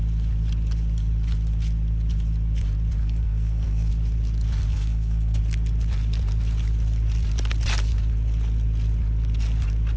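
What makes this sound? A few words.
leaves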